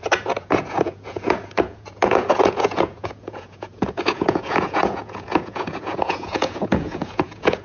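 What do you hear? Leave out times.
Fingers handling a pink plastic tool kit in its moulded case: irregular clicks, taps and rattles of hard plastic and small metal screwdriver bits.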